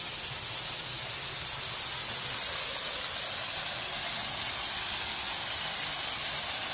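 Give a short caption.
Steady rushing of falling water from a waterfall, with a steady high hiss above it.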